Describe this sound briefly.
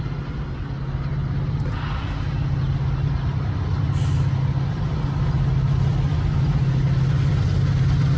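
Diesel freight locomotives, a Norfolk Southern EMD SD70ACe leading a GE C44-9W, approaching with a steady low engine rumble that grows louder as they near.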